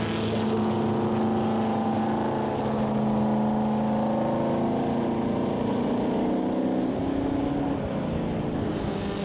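Classic racing car engines running hard at speed on a wet circuit, with a steady deep engine note. Near the end the engine pitch swings quickly up and down as a car revs through a corner.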